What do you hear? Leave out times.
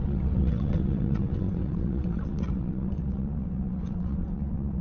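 Steady low hum of a running car heard inside its closed cabin, with a constant droning tone. Over it come faint, scattered sounds of close-up chewing and biting as crispy fried chicken and rice are eaten by hand.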